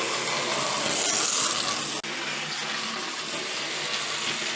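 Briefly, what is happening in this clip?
OO-gauge Hornby Caley Single 4-2-2 model locomotive running at speed on a layout: the whirr of its small electric motor and the rattle of wheels on the track. The sound rises and falls in loudness.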